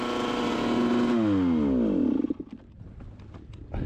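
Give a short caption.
Yamaha YZ125 two-stroke single held at high revs on a steep sand climb.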